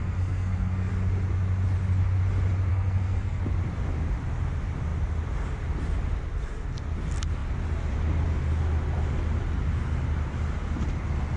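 Steady low drone of road traffic with an even hiss over it.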